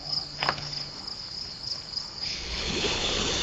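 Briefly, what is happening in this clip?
Cricket chirping as a steady, pulsing high trill.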